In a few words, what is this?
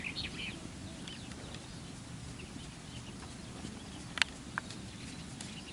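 bird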